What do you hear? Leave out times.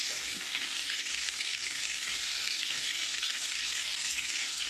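Cherry hand pies sizzling steadily as they deep-fry in vegetable oil in a cast-iron skillet.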